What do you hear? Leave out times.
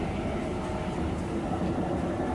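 Keikyu New 1000 series electric train running along the line, heard from inside the cab: a steady rumble of wheels on rail and running gear, with a faint brief whine now and then.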